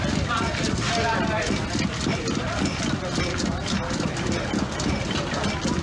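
Rhythmic knocking, about three to four strokes a second, with voices in the background.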